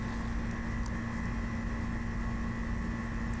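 A steady machine hum with an even hiss under it, and one faint click a little over half a second in.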